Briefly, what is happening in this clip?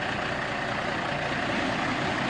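Semi-truck diesel engine idling steadily.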